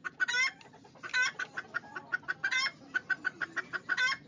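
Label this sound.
chicken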